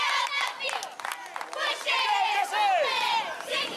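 A high-school cheerleading squad clapping a steady beat of sharp claps, then shouting a cheer in high voices from about two seconds in.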